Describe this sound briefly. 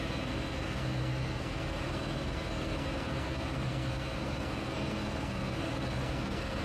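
Air-powered orbital sander running steadily, sanding body filler on a bus's corner panel, with a dust-extraction vacuum humming along.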